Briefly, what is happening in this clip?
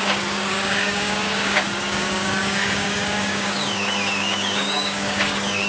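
In-car sound of a Volkswagen Polo R5 rally car's turbocharged four-cylinder accelerating hard on gravel, revving up through the gears with each upshift marked by a quick drop in pitch and a sharp crack.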